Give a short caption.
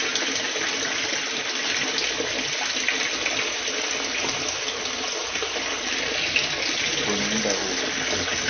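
Water pouring steadily into a koi pond, splashing and churning at the surface.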